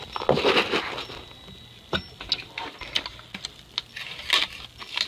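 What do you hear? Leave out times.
Hands handling a small cardboard box and its paper address label on a wooden table: rustling paper and scattered taps and knocks.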